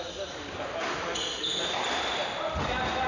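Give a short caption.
Squash court sounds between rallies: a squash ball bouncing a few times and short, high squeaks of court shoes on the wooden floor, ringing in a large hall.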